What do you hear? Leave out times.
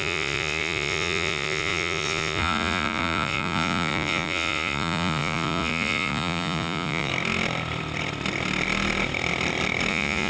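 Dirt kart engine under racing load, heard from on board, its pitch rising and falling several times as the kart accelerates and backs off around the track.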